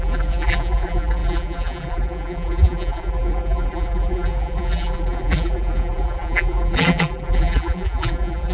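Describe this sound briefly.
Hands handling and folding stiff black cardstock scrapbook pages on a tabletop: paper rustling and sliding, with a few sharp taps and clicks.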